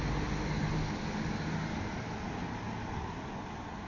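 A vehicle driving past on the street, its low engine hum fading after about two seconds, over steady outdoor traffic noise.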